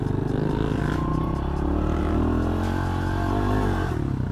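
Honda CRF110 pit bike's small single-cylinder four-stroke engine running steadily under throttle as the bike is ridden, its pitch rising and falling slightly.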